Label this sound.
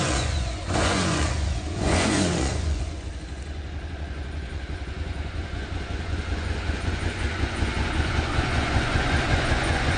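motorcycle engine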